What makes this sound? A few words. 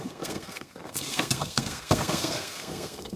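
handling noise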